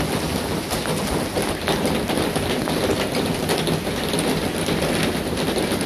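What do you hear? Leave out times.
Steady rain, a dense even patter with many small drop clicks.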